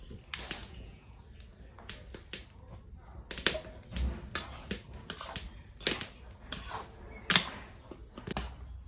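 Metal spatula scraping and knocking against an iron kadai as dry rice flour is stirred and roasted, giving irregular sharp clicks and scrapes about once or twice a second.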